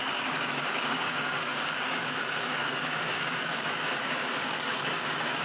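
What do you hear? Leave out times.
Homemade generator rig running steadily: a three-phase LG washing machine motor, fed by a variable-frequency drive, turning six small generators, with a steady high whine over the running noise.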